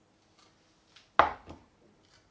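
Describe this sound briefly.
Caramelized onions with balsamic vinegar sizzling in a pot while a wooden spoon stirs them, with small clicks and scrapes.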